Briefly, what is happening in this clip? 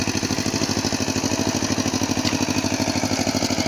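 Single-cylinder diesel engine of a walk-behind power tiller running steadily under load while ploughing a flooded paddy field.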